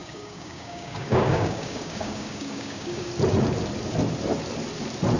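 Heavy rain falling steadily, with three loud bursts of thunder about two seconds apart.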